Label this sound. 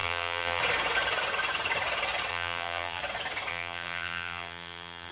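drill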